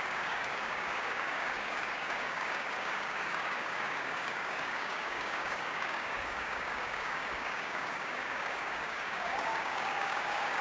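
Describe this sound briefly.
Concert audience applauding steadily.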